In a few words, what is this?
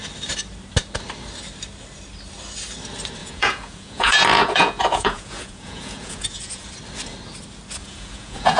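plastic bag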